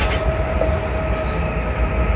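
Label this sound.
electric train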